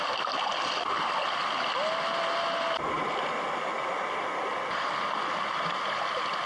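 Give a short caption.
Shallow sea water lapping and washing among shoreline rocks in a steady wash.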